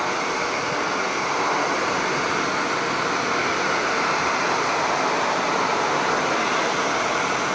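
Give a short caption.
Handheld hair dryer running steadily, blowing hot air to soften the adhesive holding a laptop's display panel.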